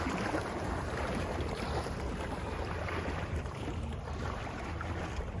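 Lake waves washing up onto the shore, a steady rush of water that eases a little toward the end, with a low rumble underneath.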